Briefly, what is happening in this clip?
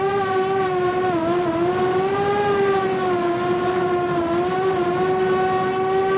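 Brushless motors and propellers of a 4-inch FPV quadcopter (HGLRC 1303.5 4500kv motors) whining in flight.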